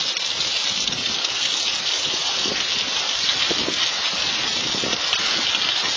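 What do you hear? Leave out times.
Steady hiss of rain falling on a wet street and surfaces.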